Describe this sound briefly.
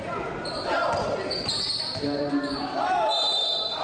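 Basketball bouncing on a hard court in a large, echoing gym, under steady shouting and chatter from players and spectators, with a few short high squeaks.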